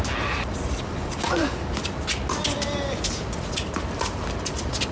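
Tennis rally on a hard court: a string of sharp pops from racquets striking the ball and the ball bouncing, about five in all, the loudest about one and a half seconds in.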